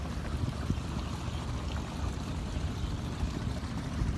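Steady rush of flowing canal water, with a low rumble beneath it.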